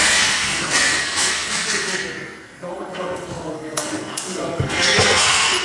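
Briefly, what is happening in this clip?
Gym sounds in a large room: people talking, with several heavy thuds of barbells and rubber bumper plates on the floor.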